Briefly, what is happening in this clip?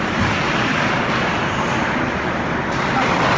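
Ice hockey play in an indoor rink: a steady noisy wash of skates on the ice and the rink hall.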